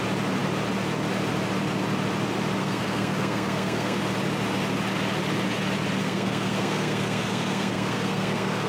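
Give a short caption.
Steady rushing noise of rain and floodwater running over the road.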